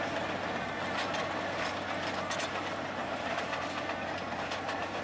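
Bulldozer's engine running steadily under load as it pushes its blade through deep snow, with a faint clatter over it.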